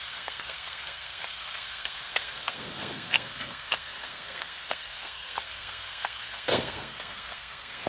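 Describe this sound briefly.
Sliced bell peppers and onions sizzling in beef tallow in a cast-iron skillet over charcoal: a steady frying hiss with scattered pops and crackles.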